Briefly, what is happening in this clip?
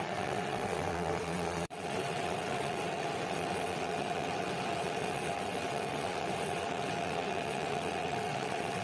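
Boat engine running steadily at low power, easing off a little.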